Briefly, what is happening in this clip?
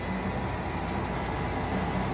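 Foley Belsaw circle sawmill cutting a poplar log. The mill runs at speed.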